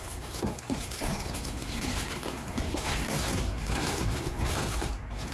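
Plastic wrapping around a rolled diamond-painting canvas crinkling and rustling in irregular bursts as hands handle and unwrap it.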